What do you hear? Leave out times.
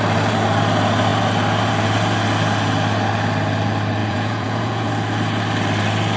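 Allis-Chalmers 190XT's six-cylinder diesel engine running at a fast idle.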